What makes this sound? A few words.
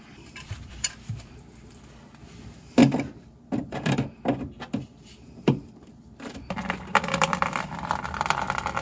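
draining water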